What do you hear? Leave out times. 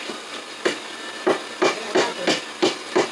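Sharp taps from hand-tool work at an open electrical breaker panel. A few come singly early on.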